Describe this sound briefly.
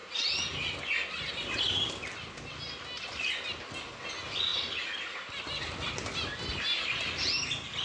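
Zebra finches in a cage calling: many short, high calls, repeated and overlapping, with bursts of wing fluttering.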